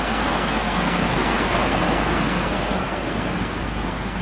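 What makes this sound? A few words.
boat engine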